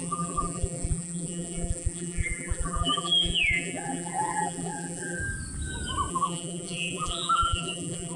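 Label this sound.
birds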